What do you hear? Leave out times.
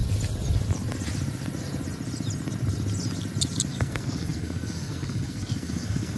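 Water gushing out of a concrete culvert pipe and over its concrete apron.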